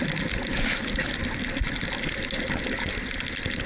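Sea water sloshing around the camera in shallow water, with a dense fine crackle throughout and a few soft low thumps.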